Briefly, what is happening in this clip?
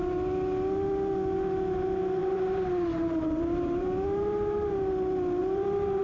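FPV quadcopter's electric motors and propellers whining, heard from its onboard camera, the pitch swooping up and down as the throttle changes, with wind rushing over the microphone underneath.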